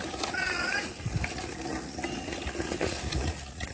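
A herd of cattle and water buffalo on the move: a short high-pitched animal call about half a second in, over a steady low hum and a few dull low thuds.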